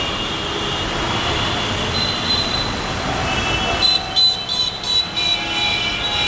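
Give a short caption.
Road traffic heard from inside a moving vehicle.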